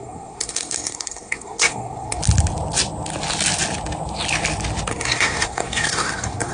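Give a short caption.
Hands squeezing and kneading a glossy blue glitter slime: wet squishing with many irregular sharp clicks and crackling pops.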